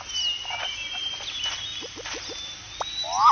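A mix of animal calls: thin high chirps and whistles throughout, a quick run of short low croaks about two seconds in, and a short, loud call that rises and falls near the end.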